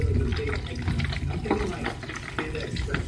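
Chicken pieces frying in hot oil, a continuous sizzle of many small crackles and pops.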